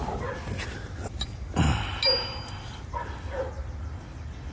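Knocks and clinks of a steel corkscrew dog tie-out stake with a swivel top being handled; about two seconds in, a sharp metallic hit rings briefly.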